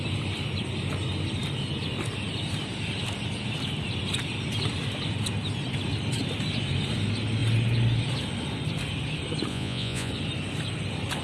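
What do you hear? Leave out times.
Steady, dense chirping of many birds together, high in pitch, with scattered light clicks.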